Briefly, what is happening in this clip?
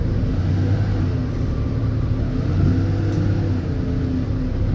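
Volvo B290R city bus with Marcopolo Gran Viale body under way, heard from inside the cabin: the rear-mounted six-cylinder diesel runs with a steady low hum under road noise, its pitch shifting slowly with speed.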